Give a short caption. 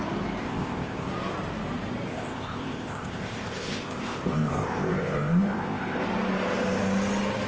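Busy street ambience.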